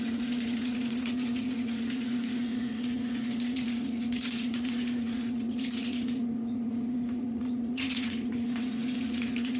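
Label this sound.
spray can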